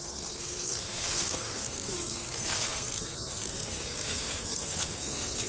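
Meadow insects buzzing and chirping in a steady high-pitched hiss, with a low buzz passing briefly twice.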